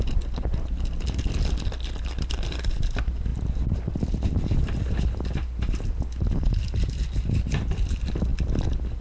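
Packaging crinkling and rustling in irregular crackles as a camera's USB cable is taken out and unwrapped by hand.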